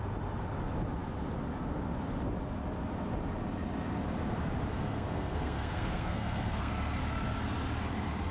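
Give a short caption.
Riding inside a moving auto-rickshaw: its small engine running under steady road and wind noise, with the rumble of passing traffic.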